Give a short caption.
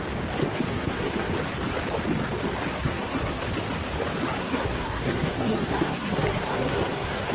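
Steady rushing wind and road noise from a car driving along a road.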